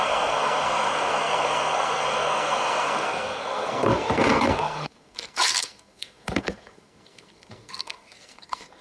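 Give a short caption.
Heat gun blowing steadily with a hiss and faint hum, shrinking heat-shrink tubing over soldered wires.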